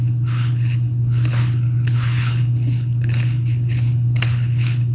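Scissors cutting through a folded red paper sleeve: a run of soft rustling snips, with two sharp clicks of the blades near the end, the first the loudest. A steady low hum runs underneath.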